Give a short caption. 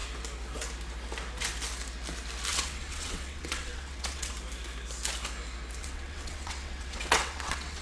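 Foil-wrapped trading card packs being handled and lifted out of a cardboard hobby box.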